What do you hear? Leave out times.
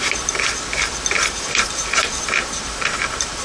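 Light, irregular metallic clicks and ticks from a Singer 301A hand wheel as its stop motion clamp nut is turned off by hand.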